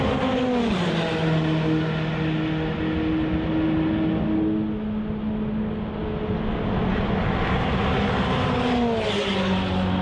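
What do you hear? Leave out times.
Ferrari 488 GTE race car's 3.9-litre twin-turbo V8 running hard on track through several passes. The engine note drops in sharp steps half a dozen times, between stretches of steady pitch.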